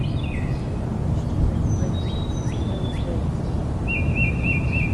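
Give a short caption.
Outdoor ambience of several birds calling over a low steady rumble, slowly growing louder.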